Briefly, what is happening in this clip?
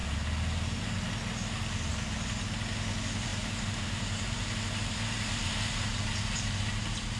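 Scania 164's V8 diesel engine running steadily as the truck's tipper trailer body lifts to dump gravel.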